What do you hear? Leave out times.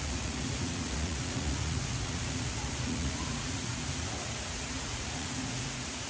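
Simulated flash flood: a loud, steady rush of muddy water pouring down an artificial slot canyon behind glass, with a deep rumble underneath.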